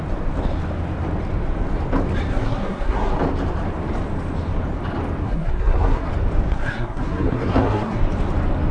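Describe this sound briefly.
Scattered metallic clanks and knocks from the steel of the tug-barge unit Defiance and Ashtabula as it passes.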